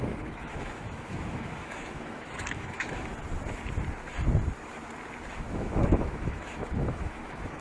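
Wind buffeting the microphone of a handlebar-mounted camera on a moving bicycle, a low rumble with louder gusts about four and five and a half seconds in. A couple of sharp clicks about two and a half seconds in.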